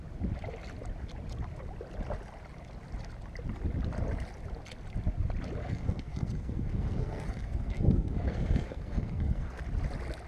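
Kayak paddle strokes dipping and splashing, with water sloshing along the hull, under a steady low rumble of wind on the microphone.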